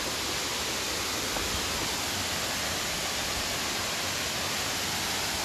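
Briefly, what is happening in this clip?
Waterfall running with little water.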